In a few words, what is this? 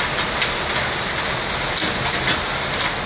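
thunderstorm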